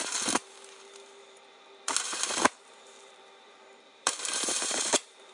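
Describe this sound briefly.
Stick welding thin steel with a 1.6 mm rod on an inverter arc welder.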